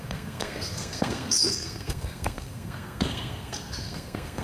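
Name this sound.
basketball bounce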